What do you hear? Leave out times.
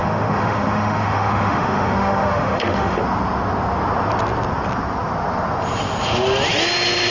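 A steady low drone runs throughout.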